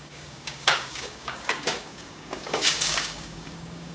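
Light knocks and rustling from handling at a wooden floor loom, with a louder clattery stretch about three seconds in, over a low steady hum.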